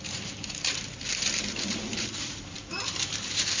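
Grocery-store background: a steady low hum, scattered rustling and handling noises, and faint voices.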